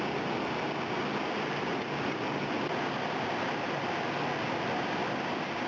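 Vegetable-patty frying machine running, with a steady, even hiss of patties frying in oil.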